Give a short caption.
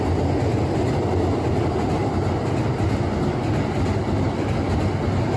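A Hankyu 9000 series electric train passing at speed over a steel river bridge.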